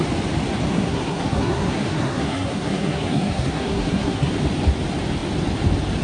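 Steady rush of water from a rocky stream tumbling over small cascades.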